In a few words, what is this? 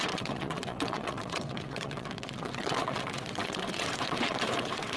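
rain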